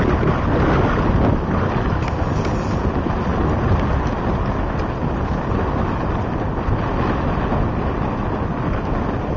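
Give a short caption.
Strong wind buffeting the microphone: a loud, steady rushing that covers everything else.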